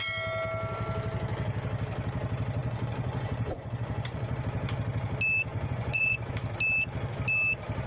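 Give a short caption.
Honda XRM motorcycle's single-cylinder four-stroke engine idling.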